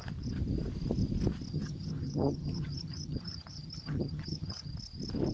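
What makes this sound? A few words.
insect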